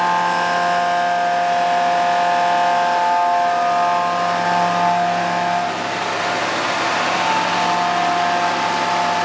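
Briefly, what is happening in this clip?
Mobile feed mill truck running under load: its diesel engine drives the mill and the air system that sucks shelled corn from a grain bin through the suction hose. A steady loud drone with a high whine over it that drops out briefly and comes back.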